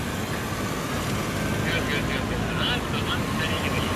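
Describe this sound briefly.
Slow motorcade passing: police motorcycles, a police patrol car, a black limousine and black vans, their engines and tyres making a steady, gently swelling traffic rumble.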